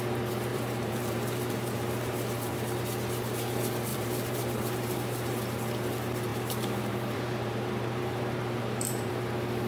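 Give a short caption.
A steady, unchanging mechanical hum with a low drone and a constant tone above it, dotted with a few faint ticks.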